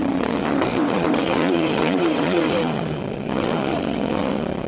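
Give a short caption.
2006 Yamaha YZ450F's four-stroke single-cylinder engine running under load while the dirt bike is ridden.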